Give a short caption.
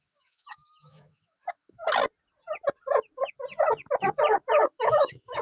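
Grey francolin hen with her chicks, giving a long irregular run of short calls, some loud and some soft.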